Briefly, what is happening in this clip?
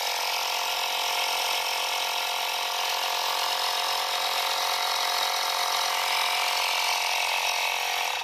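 12V tire inflator's small compressor running steadily, pumping fogger smoke into the intake to pressurize it for a vacuum-leak smoke test.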